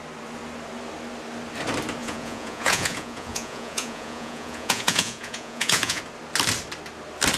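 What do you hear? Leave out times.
Wooden wall framing being pulled and knocked loose by hand: a string of irregular sharp knocks and cracks of wood over the steady hum of a box fan.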